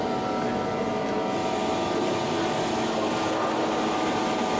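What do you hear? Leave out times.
Steady machine hum made up of several held tones.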